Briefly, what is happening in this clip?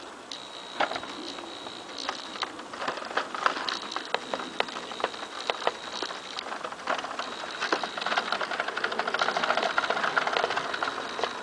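Electric bicycle ridden along an asphalt path.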